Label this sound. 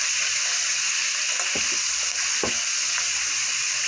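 frying pan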